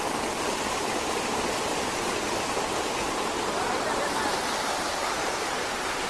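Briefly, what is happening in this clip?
Waterfall water rushing close by, a loud, steady roar that drowns out voices.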